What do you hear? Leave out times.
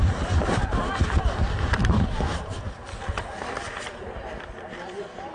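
Players shouting to each other across an outdoor soccer field.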